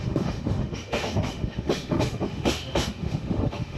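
Passenger train coach running on the rails: a steady low rumble with an irregular clatter of wheels over rail joints, several knocks a second.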